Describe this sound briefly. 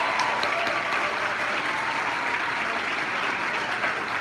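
Concert audience applauding a school band.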